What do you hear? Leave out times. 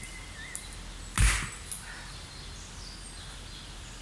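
A single sharp axe strike splitting a log of firewood.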